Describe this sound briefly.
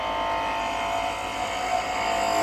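Spindle gouge cutting a spinning wooden spindle on a wood lathe, rounding it over.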